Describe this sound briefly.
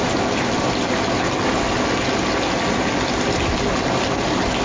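Crab in coconut-milk sauce simmering in a metal pot: a steady bubbling hiss.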